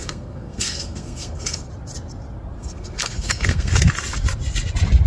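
Paper seed packet torn open and handled, a scatter of small crackles and rustles. Wind buffets the microphone in the second half, and a wind chime starts ringing a steady note near the end.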